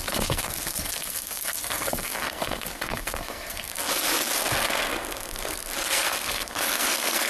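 Wet sponges squeezed by hand: a run of crackling, squelching clicks, then from about halfway three longer wet squishing swells.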